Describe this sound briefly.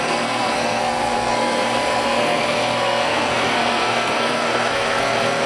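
Rottler S85A surfacing machine running a facing cut across an aluminum cylinder head deck, with the cutter spinning as the table feeds. The sound is a steady, unchanging mix of many tones over a cutting noise. The cut is leaving a mirror finish on the deck.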